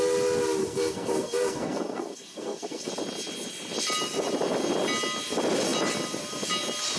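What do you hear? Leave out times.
Canadian National 89's Pennsylvania Railroad three-chime steam whistle sounds a chord of several notes in the grade-crossing pattern: long, long, short, long.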